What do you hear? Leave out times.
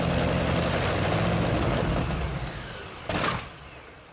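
Curtiss-Wright 18-cylinder radial engine running loudly just after starting.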